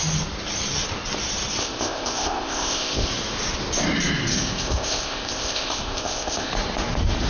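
Handwriting on a board: short scratching pen strokes at irregular intervals as words are written out.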